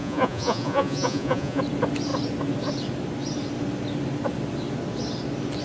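A bird chirping over and over in the background, with a run of quick soft ticks in the first couple of seconds and a steady low hum underneath.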